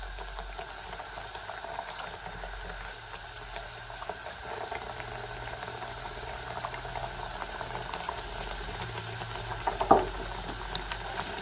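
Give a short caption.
Pişi dough pieces deep-frying in hot oil: a steady bubbling sizzle that grows gradually louder as more pieces go into the pan.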